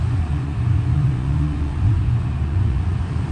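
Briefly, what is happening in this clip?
A steady low rumble.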